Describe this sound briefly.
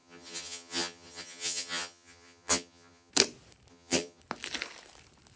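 Hands squeezing, stretching and folding a large glossy slime: irregular sticky, wet sounds with several sharp pops scattered through.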